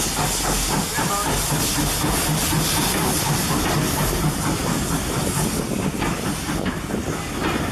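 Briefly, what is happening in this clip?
Steam locomotive GWR 813, a 0-6-0 saddle tank, pulling away with a train.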